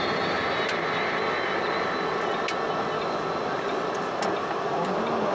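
Steady engine and road noise heard from inside a moving vehicle, with a few short sharp clicks.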